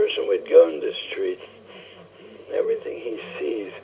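Speech only: a man talking in a lecture, in bursts with a short pause in the middle.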